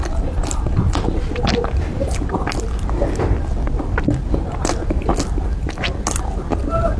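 Close-miked chewing of a soft, cream-filled xue mei niang dessert: quiet mouth clicks and smacks scattered throughout, with one sharper click a little past the middle.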